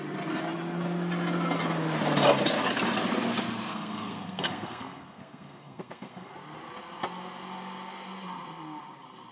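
An SUV's engine revving as the truck drives past pushing snow with its plow, loudest about two and a half seconds in, with a hiss of snow thrown off the front. There is a sharp knock about halfway through, then the engine is heard again more faintly as it pushes up the snow bank, fading near the end.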